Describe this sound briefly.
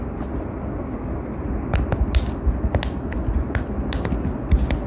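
Silicone pop-it fidget toy having its bubbles pressed in by the fingers.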